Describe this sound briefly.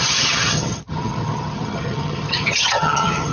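Kitchen sounds of liquids being poured and stirred.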